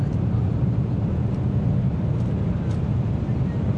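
Steady airliner cabin noise on the descent to landing: a constant low rumble of engines and airflow, heard from inside the cabin at a window seat.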